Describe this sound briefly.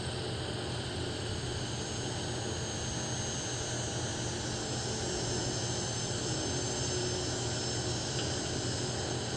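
Steady high-pitched insect chorus, like crickets.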